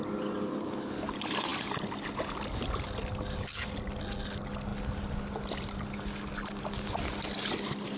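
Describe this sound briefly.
Steady drone of a motorboat engine running across the lake.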